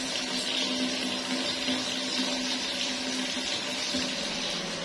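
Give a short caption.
Tap water pouring in a steady stream into a plastic baby bathtub, filling it, with a faint low hum underneath.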